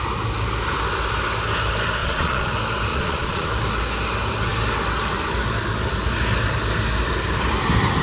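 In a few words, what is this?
combine harvester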